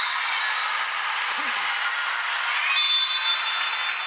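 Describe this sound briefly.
Volleyball match in a large gym: players and spectators shouting and cheering, with sharp slaps of the ball being hit and bouncing.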